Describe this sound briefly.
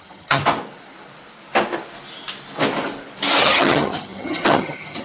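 Workshop rummaging among metal tools and parts: a string of separate knocks and clatters.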